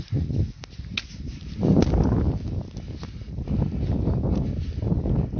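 A hiker's footsteps through snow: a run of low, muffled thuds picked up close on the microphone.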